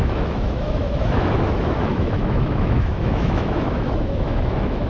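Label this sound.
wind noise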